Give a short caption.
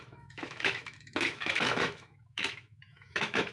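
Die-cast metal toy cars clinking and clacking as they are handled, set down on a plastic table top, knocked against each other and dropped into the table's plastic side tray.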